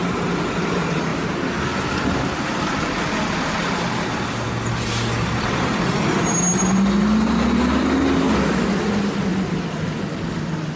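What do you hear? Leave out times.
Crane Carrier LET diesel garbage truck running as it pulls up and stops.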